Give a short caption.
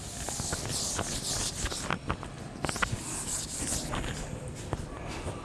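Blackboard duster wiping chalk off a blackboard in repeated rubbing strokes, with a few light knocks.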